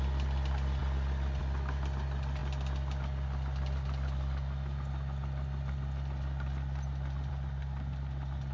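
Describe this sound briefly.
Small Komatsu crawler bulldozer's diesel engine running steadily under load as the dozer pushes soil with its blade.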